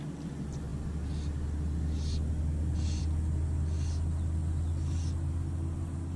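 A low steady rumble, like a distant motor, swells over a few seconds and eases off near the end, with faint short splashes of water about once a second.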